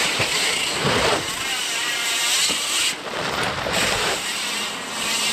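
Rushing noise of wind on the microphone mixed with a mountain bike's tyres rolling on dirt, rising and falling in swells as the rider drops in and rides a dirt-jump line.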